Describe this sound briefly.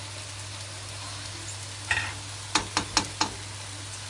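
Rice cooking in sugar syrup in a pot on the stove, with a faint steady sizzle.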